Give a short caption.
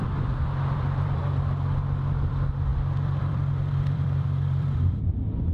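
BMW 1 Series Coupe engine and exhaust held at steady revs outside the car.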